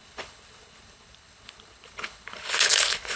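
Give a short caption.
Glittery brown slime being squished, folded and stretched by hand, giving irregular bursts of sticky slime noise as it is pressed and pulled apart, with quieter stretches between.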